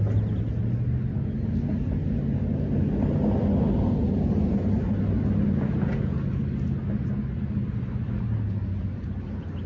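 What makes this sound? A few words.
engine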